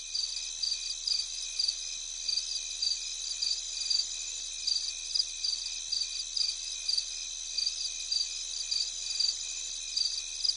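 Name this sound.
chirping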